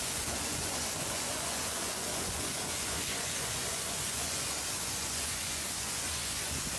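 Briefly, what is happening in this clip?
Pressure washer jet rinsing foam off a car's alloy wheel and tyre: a loud, steady hiss of spraying water with a low hum underneath.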